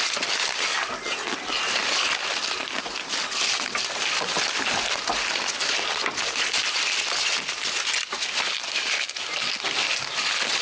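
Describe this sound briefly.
A goat biting off and chewing jackfruit leaves close up: a dense, continuous crackling and crunching of leaves, with the leafy branches rustling.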